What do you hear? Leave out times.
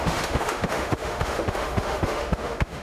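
Cupped hands patting along the body in a qigong cupping self-massage.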